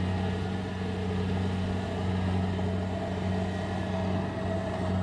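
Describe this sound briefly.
Kubota DC-70 Plus rice combine harvester running steadily while harvesting: a constant low engine drone with steady whining tones above it.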